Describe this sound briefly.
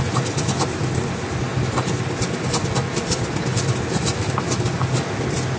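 Chinese cleaver chopping spring onions on a thick end-grain wooden chopping block: quick runs of sharp knocks with short pauses between them, over a steady low hum.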